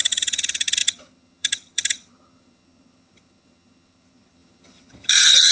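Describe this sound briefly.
Aluminium click-and-pawl fly reel (VR Trutta Perfetta, 2¾") with its spool spinning, the pawl rattling over the gear in a fast, high-pitched buzz. It comes in several runs.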